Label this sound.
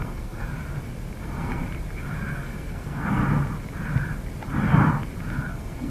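breathing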